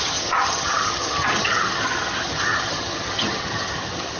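Hot oil sizzling in a frying pan as crispy fried potato-thread chicken pieces are scooped out with a perforated metal slotted spoon. Two sharp clicks, about half a second and one and a half seconds in, from the spoon knocking against the pan.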